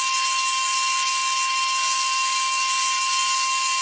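Weather-radio warning alarm tone: one steady, unbroken high beep of about 1 kHz over a hiss of radio static, the alert that comes before a severe thunderstorm warning is read out.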